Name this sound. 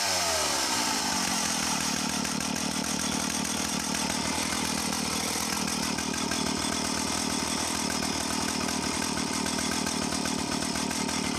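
chainsaw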